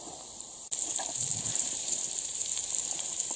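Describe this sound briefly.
Pieces of rabbit meat sizzling on a grill over a campfire.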